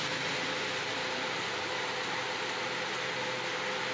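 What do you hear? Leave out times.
Steady hiss and hum from a running 5.1-channel MOSFET power amplifier with no programme playing.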